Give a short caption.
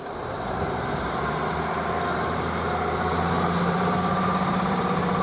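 Class 158 diesel multiple unit pulling away from the platform.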